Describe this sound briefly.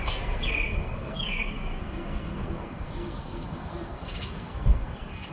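A bird calling.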